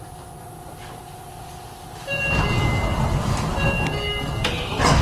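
Commuter train car's passenger doors opening at a station stop, about two seconds in: over the car's steady low hum, a sudden rush of air and sliding noise starts, with a few short high tones, and ends in a sharp knock near the end.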